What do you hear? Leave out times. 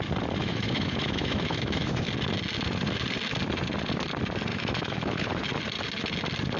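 Loud, steady rush of wind buffeting the microphone, mixed with the rumble of the ice sailer's runners on the ice at speed.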